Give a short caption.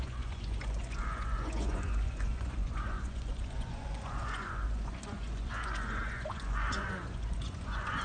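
Pond ducks calling.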